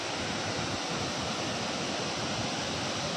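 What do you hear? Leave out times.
Steady rushing of a large waterfall in monsoon flood, a dense wall of falling water.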